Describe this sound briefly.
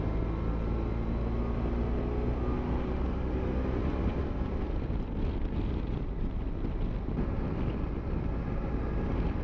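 BMW F700GS motorcycle's parallel-twin engine running steadily at road speed, with wind rushing over the microphone.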